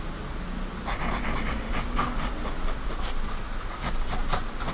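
Fountain pen with a medium nib (TWSBI 580 Iris) scratching across paper in a quick run of short strokes, writing loops and lines; the strokes start about a second in.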